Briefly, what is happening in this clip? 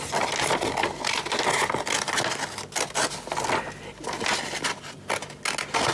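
Scissors cutting through a folded sheet of paper, in a run of short, irregular snips.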